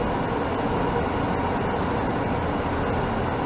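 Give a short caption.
NYC subway L train car running through the tunnel, heard from inside the car.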